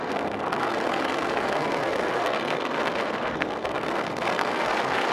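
Airflow rushing over the onboard camera's microphone on a radio-controlled Duo Discus glider in flight: a steady rushing hiss that swells louder and brighter near the end.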